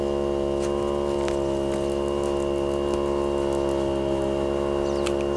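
Electric tyre-inflator pump running steadily: a constant buzzing hum with many overtones as it pumps air into a van tyre.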